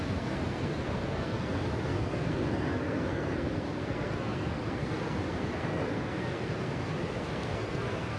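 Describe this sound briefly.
Ocean surf breaking on a beach.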